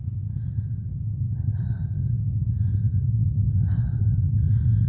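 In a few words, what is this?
drone and breathing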